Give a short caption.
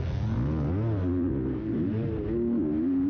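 GasGas 250 motocross bike's engine revving hard, its pitch climbing and dropping again and again as the rider opens and closes the throttle through the corners and straights of a dirt track.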